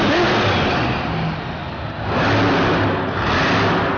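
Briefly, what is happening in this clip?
Monster truck's supercharged V8 engine revving hard, very loud.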